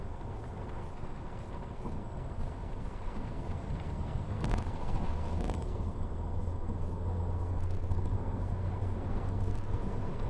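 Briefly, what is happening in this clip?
Road and wind noise inside a 2016 Ford Escape driving fast on a wet road, with a deep steady rumble and a few sharp clicks.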